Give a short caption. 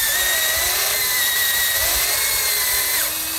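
Electric gear motors of a Huina 1580 RC excavator, clutches removed from its servos, whining as the boom, arm and bucket move.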